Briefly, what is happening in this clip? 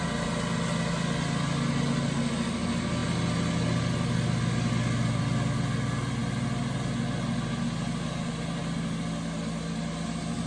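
Engine of a 36-inch Husqvarna belt-drive walk-behind commercial mower running steadily under load while cutting tall, thick overgrown grass.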